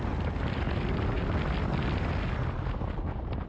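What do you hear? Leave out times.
Car engine revving up and down as it is driven hard through an autocross course, its pitch rising and falling with the turns, under heavy wind noise on an outside-mounted microphone.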